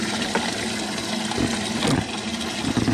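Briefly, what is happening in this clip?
A small motor running steadily with a low hum, with a few sharp knocks and rubbing as the camera brushes against the boat seat.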